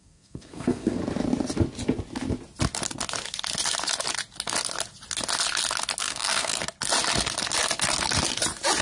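Foil wrapper of a trading card pack being torn open and crinkled by hand, a dense crackle of short tearing and crinkling snaps. It starts about half a second in and grows louder from about three and a half seconds in.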